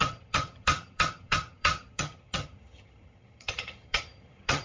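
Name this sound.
hammer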